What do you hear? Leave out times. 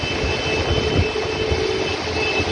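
Indus River in high flood rushing through the barrage gates as a steady roar of water.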